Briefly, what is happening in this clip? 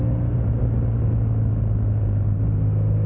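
BMW R 1200 GS Rallye's flat-twin boxer engine running under way, its pitch rising and falling several times with the throttle.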